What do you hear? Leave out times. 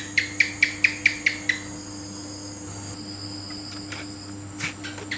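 Night ambience of crickets and other insects trilling steadily over a low hum.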